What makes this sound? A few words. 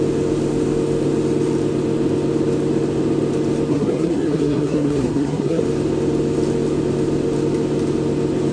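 hum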